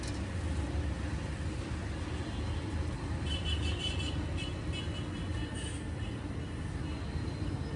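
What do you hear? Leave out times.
Steady low rumble of street background noise.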